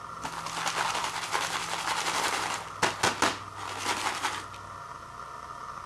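Dry rice noodles and dried vegetable flakes rattling and crackling in a paper bowl as it is shaken, with three sharp knocks in quick succession about halfway through, then a shorter rattle.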